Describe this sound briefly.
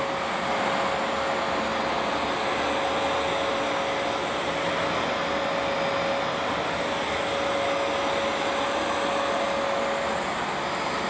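Vax Platinum Power Max carpet washer running as it cleans a carpet: a steady rushing motor and suction noise with a steady mid-pitched whine.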